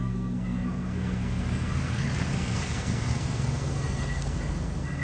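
A low, steady drone under a wash of ocean surf that swells about one and a half to two and a half seconds in. Faint high held tones come and go above it.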